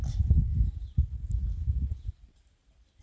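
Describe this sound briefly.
Wind buffeting the microphone, a low rumble that swells in three gusts.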